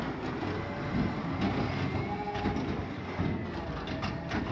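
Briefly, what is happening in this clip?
Automated side-loader garbage truck running, its engine pitch rising and falling as the hydraulic arm lifts a recycling cart, tips it into the hopper and lowers it. Sharp knocks and clatter from the cart and its contents.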